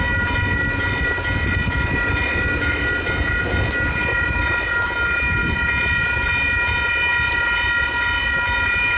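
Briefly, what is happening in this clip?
Level-crossing warning bells ringing steadily as a GE P42DC diesel locomotive approaches, its low rumble growing louder.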